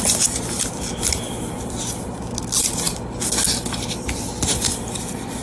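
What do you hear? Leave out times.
Folded paper leaflet from a gacha capsule being unfolded and handled, rustling and crinkling, with sharp clicks scattered throughout.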